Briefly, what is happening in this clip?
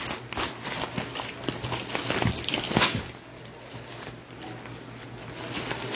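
Printed gift bag crinkling and rustling in the hands as it is opened, with tearing at the taped edge.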